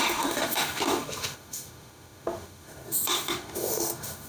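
Cotton cloth rustling as it is handled and smoothed on the table, then large steel tailor's shears clicking and cutting into the cloth. Sharp clicks come about two and a half and three and a half seconds in.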